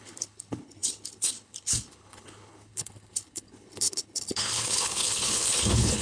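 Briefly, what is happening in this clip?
A lighter clicks a few times while being held to dry leaves and herbs in a steel frying pan.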